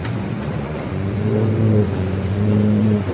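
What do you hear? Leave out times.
Freight train of tank cars and a boxcar rolling past, with a steady rumble of wheels on rail.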